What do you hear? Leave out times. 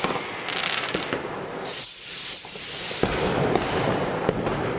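Dense New Year's Eve fireworks, many rockets and firecrackers going off at once in a continuous crackle of bangs.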